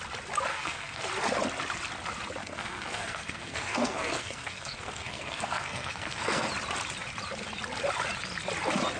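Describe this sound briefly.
Water trickling steadily through a gap in a mud bank.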